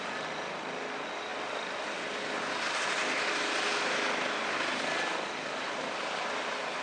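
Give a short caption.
Airbus H160 helicopter running on the ground with its rotors turning: its twin Safran Arrano turboshaft engines whine steadily under the rotor noise.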